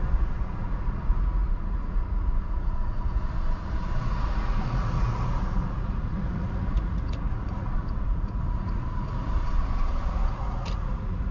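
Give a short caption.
Steady low rumble of engine and tyre noise from a car driving at road speed, with a faint steady high tone running through it.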